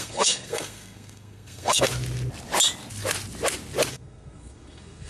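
Golf club swishing through the air: a rapid series of about eight sharp whooshes in the first four seconds, then quieter, with one more whoosh at the very end.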